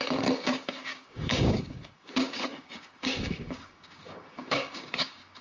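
Wooden baseboard trim being handled and worked into place: irregular knocks and clicks of wood against wood, with a couple of heavier thumps about one and three seconds in.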